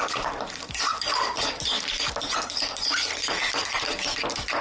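A metal fork stirring and mashing a soft egg-and-mayonnaise mixture in a ceramic bowl: rapid, irregular clinks and scrapes of the fork against the bowl.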